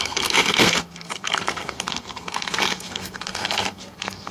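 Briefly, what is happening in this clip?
Clear plastic bag crinkling and rustling in the hands, with irregular crackles as the tape sealing it is picked at and peeled off.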